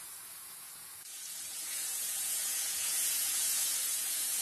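Tomatoes, onions and spices sizzling in oil in a pan, the tomatoes starting to sweat out their juice. The sizzle is a steady hiss that gets louder about a second in.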